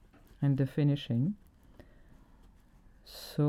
Harmony farm, Choma, Zambia - Talking with Esnart about Ilala crafts
I had just come to Zambia for a couple of days, and at the morning of the interview recording, was about to cross the border back to Binga Zimbabwe. I had brought along as a little gift for Esnart, one of the ilala bags by Zubo women; and this is one of the subjects discussed here in conversation. We are comparing the bag produced by Zubo with some other ilala bags, we happen to have at hand. The interview is thus in parts particularly addressed to the Zubo women, as Esnart’s feedback, knowledge sharing and solidarity message to the women in the Zambezi valley.
Southern Province, Zambia, 12 July 2016